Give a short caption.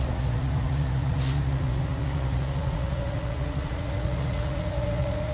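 Detroit Diesel Series 50 EGR diesel engine with Allison automatic transmission in a NABI D40LFW transit bus, running steadily with a deep rumble.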